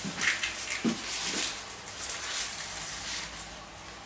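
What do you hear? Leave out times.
Hair-cutting scissors snipping through dry hair in short scattered cuts.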